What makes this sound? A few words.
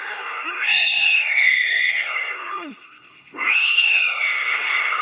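cat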